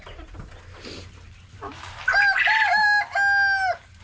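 A rooster crowing once, about halfway through: a cock-a-doodle-doo of four notes, the last one drawn out.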